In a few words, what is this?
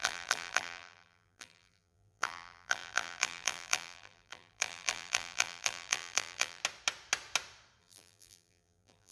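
hammer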